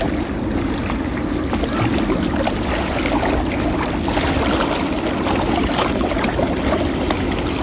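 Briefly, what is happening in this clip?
Seawater lapping and sloshing while a spinning reel is cranked to retrieve a lure.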